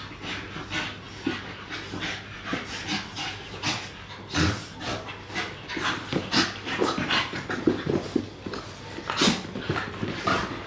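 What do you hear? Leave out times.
Two Staffordshire bull terriers play-wrestling, with quick, irregular panting and huffing breaths from the dogs.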